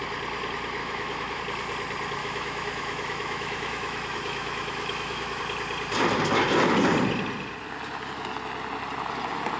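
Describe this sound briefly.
Diesel engine of a 1986 Peterbilt 310 front-load garbage truck running steadily.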